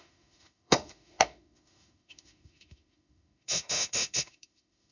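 Two sharp clicks, then four quick hissing puffs of glue activator sprayed from a pump bottle onto a freshly glued part to set the superglue.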